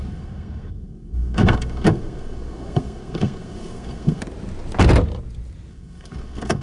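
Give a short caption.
A person getting into a car: a run of clicks and knocks from the door and seat.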